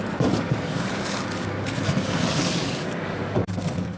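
Foil-covered metal baking tray handled at the oven door: two sharp knocks about half a second in, then scraping of the tray on the oven rack and crinkling of the aluminium foil.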